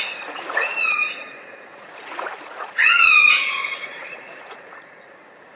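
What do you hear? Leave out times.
Whale calling in air.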